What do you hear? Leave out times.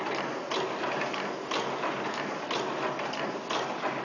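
SKY-201A automatic rope tipping machine running.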